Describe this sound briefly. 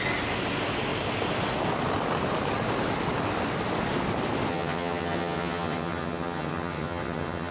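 Steady rushing outdoor background noise.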